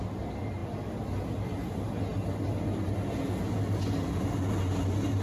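A train rolling slowly past on the platform: an old passenger coach and then a blue electric locomotive. It makes a steady low hum that grows louder as the locomotive comes by in the second half.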